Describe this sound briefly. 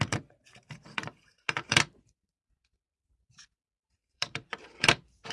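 Metal Zippo lighters being picked up, moved about and set down on a table: bunches of sharp clicks and clinks with short scrapes in between and brief pauses.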